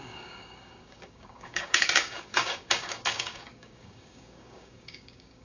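A quick cluster of light metallic clicks and clinks, starting about two seconds in and lasting about a second and a half: a hand fumbling for eyeglasses among loose coins on a wooden bedside table.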